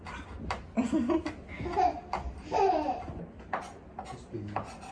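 Chef's knife chopping a chili pepper on a wooden cutting board: irregular sharp knocks of the blade on the board. A woman laughs from about a second in to about three seconds in.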